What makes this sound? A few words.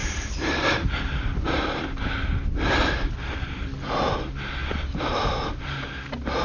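breathing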